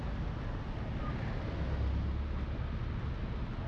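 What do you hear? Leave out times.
Steady street traffic: vehicle engines running and passing close by, with a low rumble throughout.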